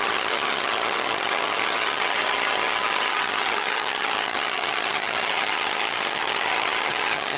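Cessna 172's piston engine and propeller running steadily in flight, heard inside the cabin as a loud, even drone of several steady tones over a rushing hiss of air.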